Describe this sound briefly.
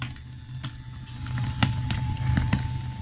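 Small electric gearmotor driving the roller-chain track of a 3D-printed RC excavator undercarriage around its sprocket and rollers: a steady motor hum with a thin whine and rapid, irregular clicking of chain links.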